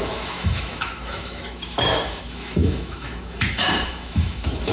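Wooden rolling pins working dough on a stone countertop, giving a handful of irregular hard knocks and clunks spaced about half a second to a second apart.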